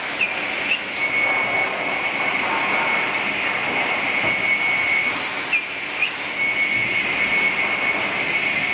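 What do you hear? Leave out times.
Automated crosscut saw running continuously with a steady high whine over machine noise.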